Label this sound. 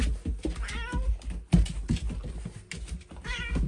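cat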